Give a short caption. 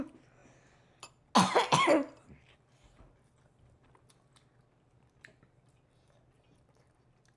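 Close-miked mouth sounds of a child chewing food, smacking and clicking at scattered moments.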